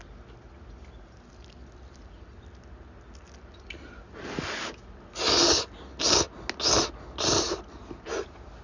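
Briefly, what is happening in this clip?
A person slurping cup miso ramen noodles.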